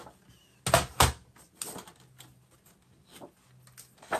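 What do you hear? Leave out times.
Patterned paper being handled and cut on a paper trimmer: the sheet slides and rustles as it is positioned, the trimmer's blade is drawn along in scraping strokes, and the sheet and trimmer are set down with sharp knocks.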